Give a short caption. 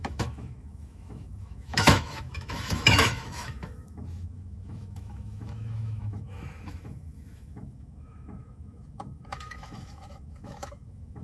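Stainless steel dog bowls and their metal clips knocking and clinking as they are handled with a dish towel.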